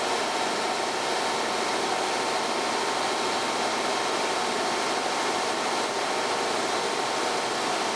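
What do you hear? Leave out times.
Large water-cooled circular stone saw blade cutting through a stone block: a steady, unbroken grinding noise of blade and motor with faint steady tones in it.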